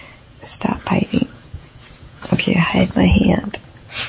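A woman's soft, whispered voice in two short stretches, about a second in and again in the second half.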